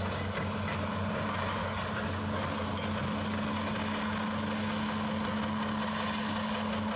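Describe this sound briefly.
Diesel engines of heavy earthmoving machines (large crawler excavators and a bulldozer) running steadily, a loud constant drone that holds one pitch throughout.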